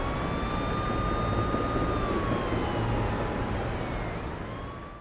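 Siren wailing, its pitch slowly rising and falling, over a steady rush of traffic noise; both fade near the end.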